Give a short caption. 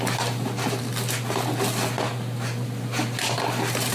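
Rustling and crinkling with scattered light clicks and knocks as things are rummaged through and handled, over a steady low hum.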